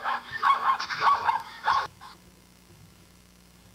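Recorded zebra call played from a phone app through its speaker into a microphone: a run of yelping calls lasting about two seconds, then one short call just after.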